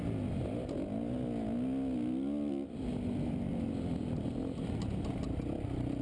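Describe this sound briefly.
Motocross dirt bike engine at race pace, heard close up from a camera mounted on the bike: the revs rise and fall constantly through gear changes, corners and jumps.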